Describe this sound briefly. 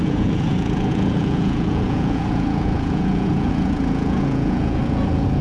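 Small gasoline engine of a go-kart running steadily on track, heard from on board the kart.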